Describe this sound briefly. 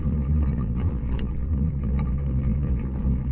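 Steady low rumble of a mountain bike being ridden along a dirt trail, with wind on the microphone and tyre noise, and a few faint clicks.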